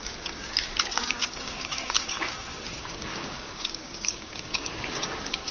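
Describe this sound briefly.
A husky licking and chewing sticky peanut butter: faint, irregular wet mouth clicks and smacks.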